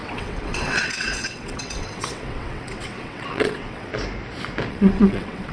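A metal spoon clinking and scraping against a bowl of granola and banana as it is eaten: a handful of light clinks, the clearest about a second in.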